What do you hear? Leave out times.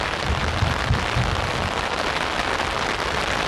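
Rain falling steadily on an umbrella overhead.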